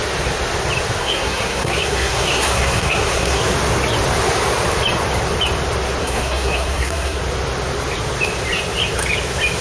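Outdoor ambience: a steady hiss and hum with scattered short, high bird chirps.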